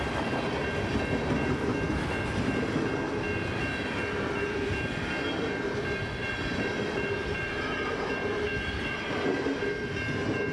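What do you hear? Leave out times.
Freight cars, mostly loaded tank cars, rolling past at track speed: wheels clacking over rail joints amid a dense rumble, with a steady high-pitched ringing throughout.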